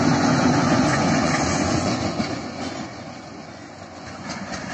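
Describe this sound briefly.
WDM3A diesel-electric locomotive running light.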